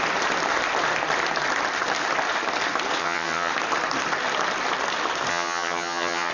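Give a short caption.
Sustained applause from a chamber full of parliamentarians, many hands clapping at an even level without a break.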